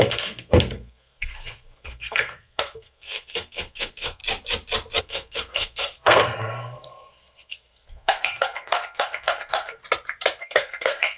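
Toothbrush scrubbing isopropyl alcohol over a circuit board to lift flux residue after soldering: quick, rhythmic bristle strokes, about five a second, in two runs. A few heavier strokes come near the start, and one louder, longer burst about six and a half seconds in.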